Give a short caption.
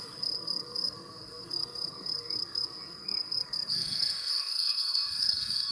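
Insects chirping steadily in the grass, a fast pulsed high-pitched trill.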